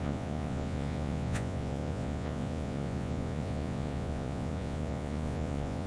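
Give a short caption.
Steady low machine hum, with a few faint clicks.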